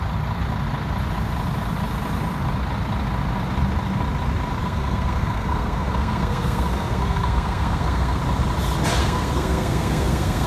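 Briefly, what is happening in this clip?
Heavy diesel truck engine idling steadily, with a few short hisses of compressed air, typical of a truck's air brake system.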